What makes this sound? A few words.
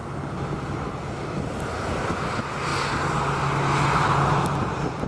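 jet engine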